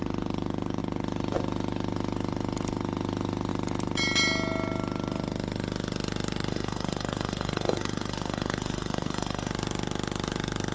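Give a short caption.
Outrigger boat's (bangka's) engine running steadily at constant speed while the boat is under way.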